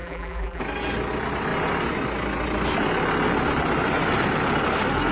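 Small LGMG wheel loader's diesel engine working under load as the machine drives forward up a dirt mound. The engine grows steadily louder, with a heavier low rumble near the end.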